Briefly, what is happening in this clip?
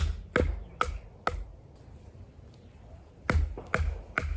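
Firewood being chopped.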